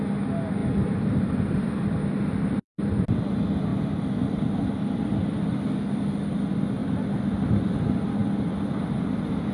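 Steady hum and rush of a parked airliner's turbine running on the airport apron. The sound cuts out for a moment about three seconds in.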